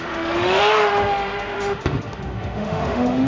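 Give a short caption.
A car engine revving hard in waves.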